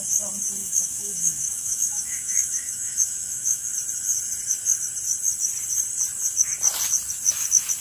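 Crickets chirping: a faint, fast, even, high-pitched pulse that goes on without a break.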